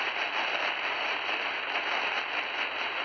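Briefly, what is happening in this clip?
AM radio tuned to 1300 kHz putting out a steady hiss with crackling static and no programme audio.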